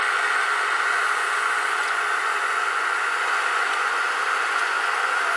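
Steady, even hiss with no distinct knocks or voices: the running electric pottery wheel and hands working wet clay, played back at triple speed.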